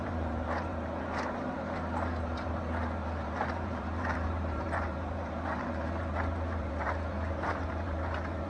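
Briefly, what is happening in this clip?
John Deere tractor's diesel engine running steadily under load, pulling a pipe ripper through wet ground, with frequent light irregular knocks and rattles over it.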